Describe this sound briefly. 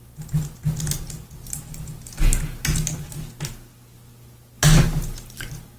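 Typing on a computer keyboard: irregular runs of keystrokes.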